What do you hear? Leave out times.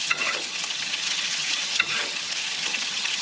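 Butter and beef fat sizzling steadily in a cast iron skillet as a steak is basted.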